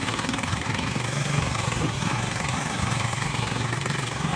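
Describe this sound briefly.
Case 444 garden tractor's engine just after starting, settling into steady running.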